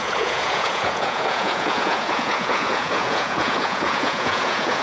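Steady splashing of a swimmer's flutter kick as she kicks along on a kickboard.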